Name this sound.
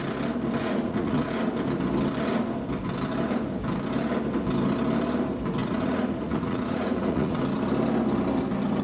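motorcycle engine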